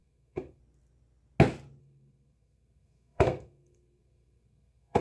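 A hammer striking wet acrylic paint on a painting panel: four separate dull knocks, spaced unevenly a second or two apart, the first the faintest.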